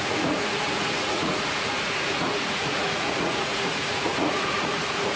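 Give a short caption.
Sawmill log-handling machinery running: chain log conveyors moving logs, a steady mechanical hiss and rumble with faint knocks.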